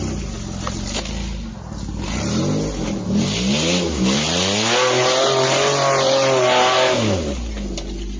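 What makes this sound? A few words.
SUV engine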